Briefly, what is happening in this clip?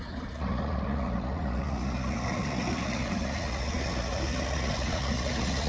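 Indo Farm 1026 orchard tractor's diesel engine running steadily while it pulls a rotavator through the soil.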